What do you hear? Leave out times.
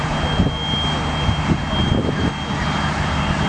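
Avro Vulcan's Olympus turbojet engines running steadily during a ground run: a dense, loud jet noise with a low rumble and a thin, steady high whine.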